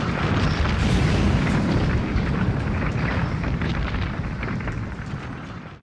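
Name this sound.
building demolition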